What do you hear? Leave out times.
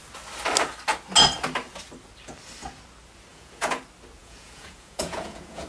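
Knocks and clatter of household items, pots, cups and a cardboard box, being set down and shifted around on a wooden dining table: a scattered series of short thuds.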